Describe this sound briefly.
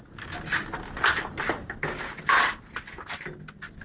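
Stirring bars of a mechanical abon (shredded meat floss) frying machine turning through the meat in a stainless steel pan, with irregular scraping and clattering of metal against the pan and its frame.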